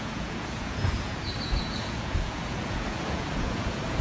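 Steady outdoor ambience of ocean surf and breeze with a low rumble, and a short high chirp between one and two seconds in.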